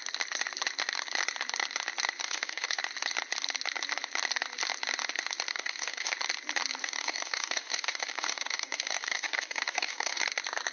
Bogart Hall, Ithaca, NY, USA - Icicle Drip (Omindirectional)
Dripping Icicles by Bogart Hall. Recorded with an Omnidirectional mic that was shielded from the water by cold hands.